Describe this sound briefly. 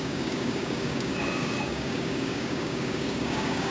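Mori Seiki SL-3H CNC slant-bed lathe humming steadily under power.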